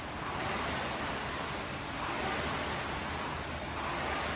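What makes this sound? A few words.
rowing machine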